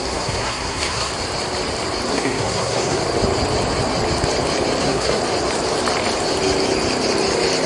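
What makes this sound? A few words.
insects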